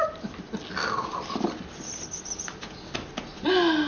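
Wire-haired dachshund making short whimpering sounds while held, amid soft rustling and handling clicks.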